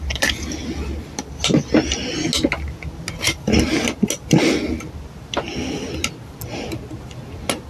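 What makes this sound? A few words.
packaging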